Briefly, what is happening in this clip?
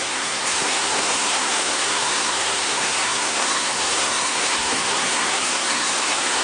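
Flowing water rushing steadily, its tone shifting slightly a few times.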